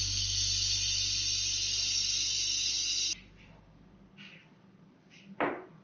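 Kitchen faucet running water steadily into the sink, stopping abruptly about three seconds in. Then faint rustles of dried flower stems and a single sharp knock near the end as a small ceramic bud vase is set down on the counter.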